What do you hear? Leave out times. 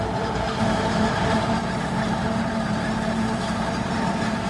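John Deere 7450i self-propelled forage harvester running under load while chopping maize: a loud, steady machine whine with several pitches over dense engine and crop noise.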